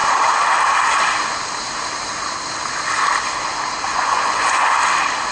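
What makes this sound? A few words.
sea waves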